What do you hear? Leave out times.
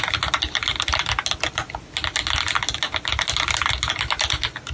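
Fast typing on a custom mechanical keyboard fitted with vintage Cherry MX Black linear switches (65 g): a dense run of clacking keystrokes in bursts.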